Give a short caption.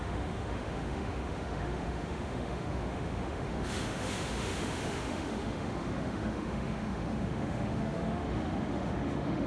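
1980 Kawasaki LRV subway-surface trolley standing at an underground platform, its onboard equipment giving a steady low rumble and hum.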